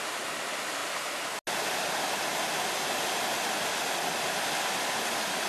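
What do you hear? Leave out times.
Partly iced-over waterfall, water still pouring down through the ice in a steady rush.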